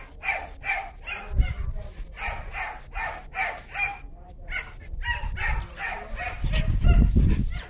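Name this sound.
dog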